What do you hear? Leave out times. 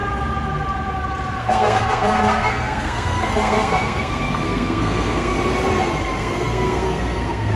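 Fire engine's air horn chord sounding.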